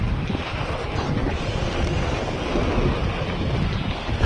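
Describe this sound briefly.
Wind buffeting the microphone as a rider moves along a trail: a loud, steady rumble.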